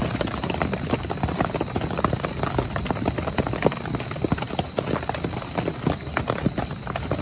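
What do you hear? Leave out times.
Heavy rain falling on a tent: a dense, irregular patter of drops hitting the fabric overhead, with a faint steady high whine underneath.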